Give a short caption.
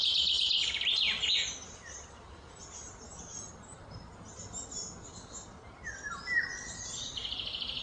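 Outdoor wildlife calls.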